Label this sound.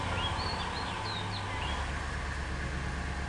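bird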